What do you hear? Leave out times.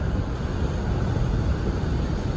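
Steady low rumble of the car ferry Ishikari under way, with wind gusting on the microphone on the open deck.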